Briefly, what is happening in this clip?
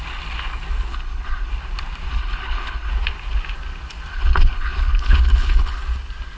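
Mountain bike being ridden over a rough forest trail.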